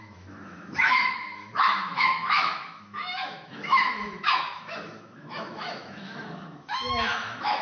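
A litter of bullmastiff puppies, almost eight weeks old, barking: a dozen or so short, sharp barks in quick succession, some overlapping.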